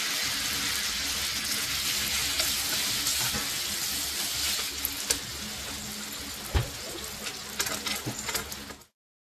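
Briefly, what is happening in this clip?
Spaghetti sizzling in hot rendered guanciale fat in a stainless steel frying pan while it is tossed with tongs.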